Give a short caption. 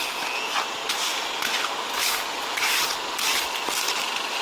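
Plastering trowel scraping and smoothing wet cement, with irregular sharp taps and scrapes.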